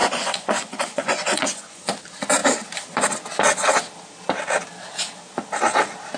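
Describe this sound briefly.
Pen writing on paper close to the microphone.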